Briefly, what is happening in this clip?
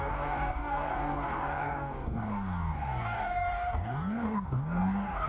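BMW E36 M3's straight-six engine revving hard while drifting.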